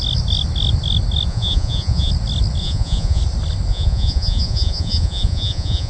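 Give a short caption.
Crickets singing: a steady, rapidly pulsing trill.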